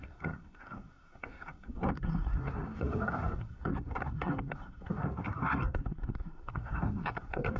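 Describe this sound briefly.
Water sloshing and splashing against the hull of a capsized one-person outrigger canoe while the paddler in the water rights it and climbs back aboard, with wind rumbling on the microphone.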